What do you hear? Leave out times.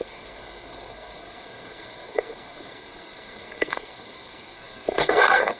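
A plastic food pouch being handled and emptied into a metal pan. The plastic crinkles and rustles in short bursts, with a few light clicks between quiet stretches.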